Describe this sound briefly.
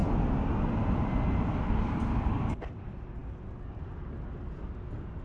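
City street traffic: cars and a bus running along a busy road, a steady traffic noise.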